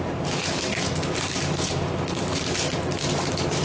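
Small plastic baggies of diamond painting drills crinkling as they are picked up and handled, a quick irregular crackle that starts about half a second in.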